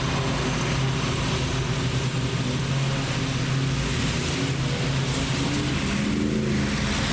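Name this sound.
lawn mower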